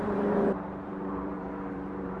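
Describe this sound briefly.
Steady drone of an engine, its pitch sinking slowly.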